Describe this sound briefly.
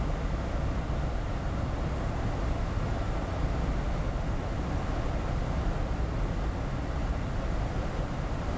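Steady outdoor city background noise, an even low rumble with hiss above it and no distinct events.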